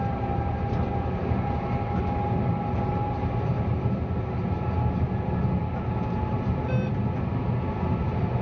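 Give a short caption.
Czech Railways class 854 diesel railcar running through a tunnel, heard from its cab: steady engine and rail noise with a whine that slowly rises in pitch.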